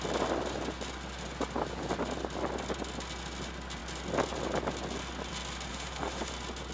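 Steady low engine hum of a ship under way at sea, with irregular gusty rushes of wind and sea noise over it, strongest about four seconds in.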